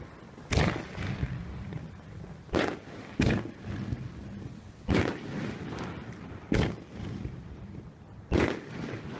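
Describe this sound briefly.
Shelton Black Avenger "Johnny Be Cool" 500-gram nine-shot fireworks cake firing.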